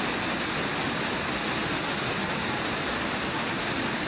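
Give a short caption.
Steady rush of a river waterfall and the white-water rapids below it, unchanging throughout.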